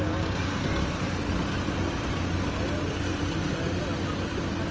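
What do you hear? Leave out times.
Two diesel tractor engines, a Sonalika DI 750 and an Indofarm, running steadily under heavy load as they pull against each other in a tug-of-war, with crowd voices over them.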